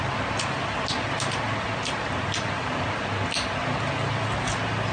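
A few sharp, separate crackles as a crisp bánh mì crust and its paper wrapper are handled and bitten into, over a steady low hum.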